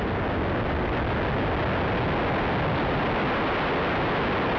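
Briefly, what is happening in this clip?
Steady loud rush of airflow over the microphone of a camera riding on a Bixler RC plane as it dives and tumbles.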